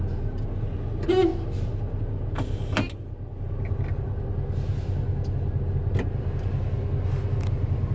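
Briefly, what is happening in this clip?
Old Freightliner truck's diesel engine idling steadily, heard from inside the cab.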